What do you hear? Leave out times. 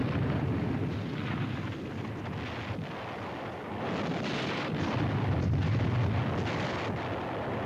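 Artillery shell explosions with a long rumble.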